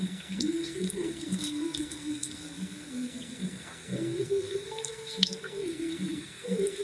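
Tap water running into a stainless steel sink and splashing over raw pig lungs and chicken as they are rinsed and rubbed by hand, with scattered drips and splashes. A low wavering tone runs underneath.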